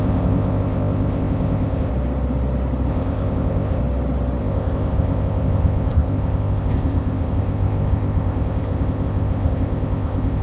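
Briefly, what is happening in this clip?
Steady low drone with a faint held tone, like a running engine, unbroken throughout.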